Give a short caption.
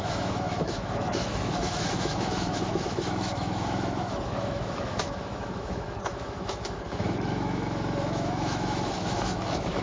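Honda Trail 125's single-cylinder engine running as the bike rides a rough, rocky trail, with scattered clicks and knocks over the stones.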